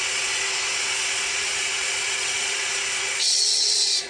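Balloon-stuffing machine's vacuum motor running steadily, pulling the air out of the chamber so the stuffing balloon inflates inside it. Its hum rises slightly in pitch, and a louder hiss joins in near the end.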